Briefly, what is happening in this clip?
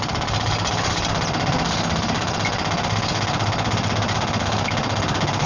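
Steady machine hum with a fast, even rattle from a running continuous waste-oil distillation unit and its feed pump.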